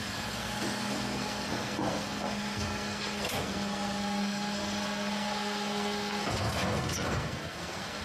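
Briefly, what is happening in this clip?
Rear-loader garbage truck cycling its hydraulic packer.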